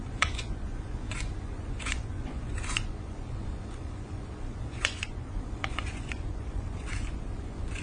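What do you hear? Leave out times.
A flat metal blade slicing and shaving thin curls off a glitter lipstick, giving irregular crisp clicks and scrapes over a low steady hum.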